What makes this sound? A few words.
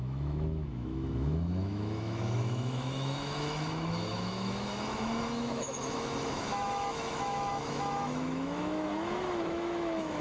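car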